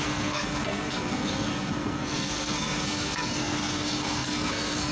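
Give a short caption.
Melamine tableware edge grinding machine running: a steady motor hum under the rasping of the grinding head on the plate rims.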